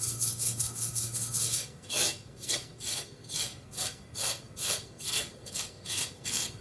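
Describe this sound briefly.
Mascarpone cheese and powdered sugar being mixed in a glass bowl. First comes a fast run of scraping strokes over a steady low hum.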